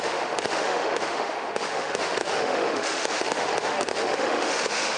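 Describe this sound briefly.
A fireworks cake (compound battery) firing a dense, continuous barrage of shots and bursts.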